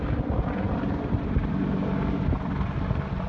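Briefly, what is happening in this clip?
AH-64 Apache attack helicopter flying overhead.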